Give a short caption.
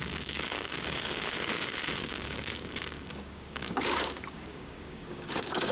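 Plastic milk jug being handled over dry leaf litter: crinkling plastic and rustling leaves in irregular spells.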